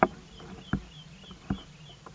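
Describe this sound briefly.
Scattered knocks and clatter from a fishing kayak and its rods.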